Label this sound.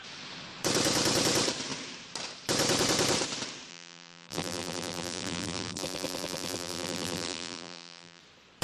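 machine gun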